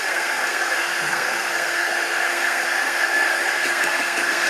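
Handheld craft heat tool running, its fan giving a steady blowing noise with a constant high whine, aimed at freshly applied chalk paste to dry it.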